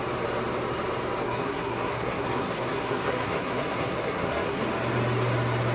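Mold-A-Rama plastic-molding vending machine running as it molds a figure: a steady mechanical hum, with the low hum stepping up louder about four and a half seconds in.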